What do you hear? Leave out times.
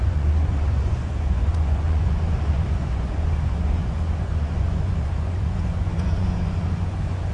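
Steady low rumble of outdoor background noise, with a faint even hiss above it and no speech.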